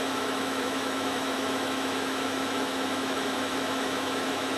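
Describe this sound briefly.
TIG welding arc on stainless steel: after a few knocks and a short burst of hiss.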